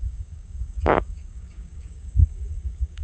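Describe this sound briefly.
A crow cawing: five short calls spread out at irregular intervals.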